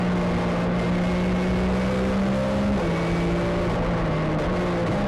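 Porsche 911 GT3 Cup race car's flat-six engine running hard at high revs, heard from inside the cockpit and very loud. Its pitch drops sharply about three seconds in, as at a gear change, and shifts again about a second and a half later.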